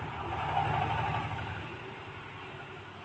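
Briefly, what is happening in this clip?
A low rumbling background noise with no speech.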